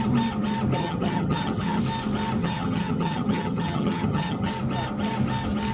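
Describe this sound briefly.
80 W CO2 laser engraver raster-engraving a marble tile: the laser head's stepper-driven carriage shuttles back and forth.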